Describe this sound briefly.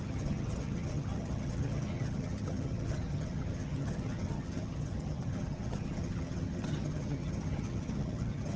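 Several dirt late model race cars' V8 engines running at low speed as the cars roll in line, a steady deep rumble.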